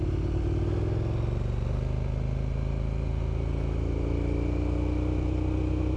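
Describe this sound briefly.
Onboard sound of a KTM Super Duke GT's V-twin engine pulling away and riding a lane, its note rising and falling as the revs change.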